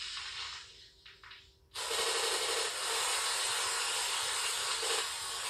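A faint hiss fades almost to nothing. About one and a half seconds in, a loud, steady static hiss starts suddenly and runs on without change.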